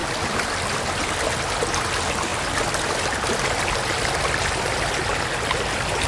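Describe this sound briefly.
Shallow creek water running over rocks and pouring out of a culvert pipe outlet: a steady rushing splash.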